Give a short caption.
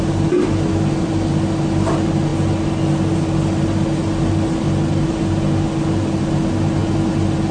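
Steady machine hum, with a few scattered light knocks and clicks.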